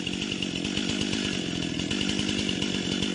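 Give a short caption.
Stihl 261C two-stroke chainsaw running steadily, its engine note holding at a fairly even pitch and level.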